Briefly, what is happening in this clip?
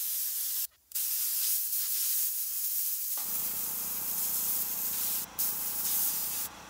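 Bottle-fed airbrush spraying black paint onto a paper towel: a steady hiss of air that stops briefly several times as the trigger is let off between strokes. A steady hum runs underneath for much of it.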